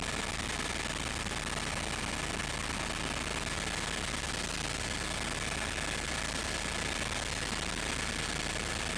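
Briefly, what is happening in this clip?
Helicopter in flight heard from inside the cabin.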